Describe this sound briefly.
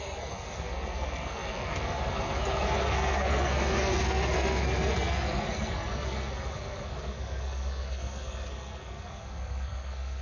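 A CrossCountry High Speed Train rolling slowly past close by, its wheels clicking over the rail joints with a few brief high squeals.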